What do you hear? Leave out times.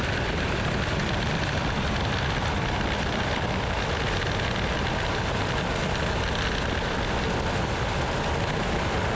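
Onboard sound of a dirt racing kart lapping at speed: its engine running hard under a steady rush of wind over the open cockpit, without a break.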